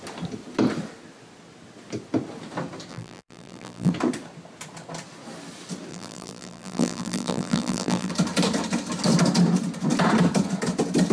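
Typing on a computer keyboard: scattered keystrokes at first, then a fast, steady run of key clicks from a little past halfway.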